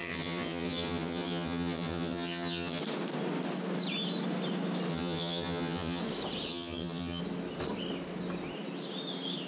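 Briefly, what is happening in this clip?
Outdoor ambience: small birds chirping in short, scattered calls over a low, steady hum.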